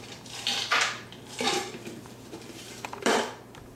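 Mixed nuts shaken from a canister and clattering into a metal baking pan, in several short bursts over the first two seconds. A sharper knock follows a little over three seconds in as the canister is set down on a tile counter.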